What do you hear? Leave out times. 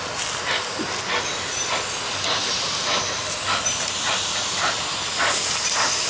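Small saddle-tank steam locomotive hissing steam, with steam blowing from its cylinder drain cocks.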